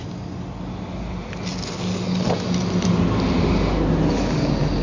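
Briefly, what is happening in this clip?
Hand trowel scraping and digging into soil, with a few sharp scrapes and clicks as the blade hits earth and weed fabric.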